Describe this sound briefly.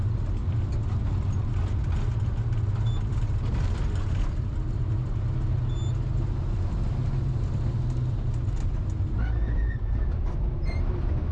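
Bus engine and road noise heard from inside the cabin: a steady low rumble while driving.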